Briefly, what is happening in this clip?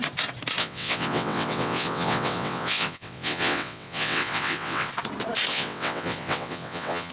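Camping gear being handled and set down on a gravel tent floor, with footsteps crunching on the gravel. It begins as a soft rustle.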